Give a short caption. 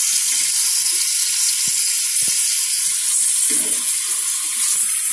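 Cornflour-coated corn kernels deep-frying in hot oil in a kadai: a steady sizzling hiss, with faint knocks of the slotted spoon stirring in the pan, as the kernels turn golden brown.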